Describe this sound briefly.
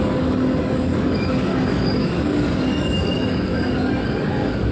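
MBTA Green Line light-rail train running past along the platform of an underground station.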